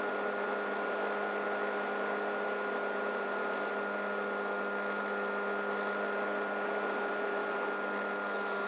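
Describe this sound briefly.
Electric motor and propeller of a Fowl Flyer foam RC plane in flight, heard from a camera on the airframe.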